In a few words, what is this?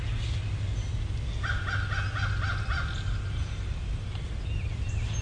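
wild turkey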